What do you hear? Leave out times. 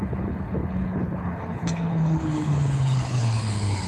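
Hybrid city bus approaching and driving past.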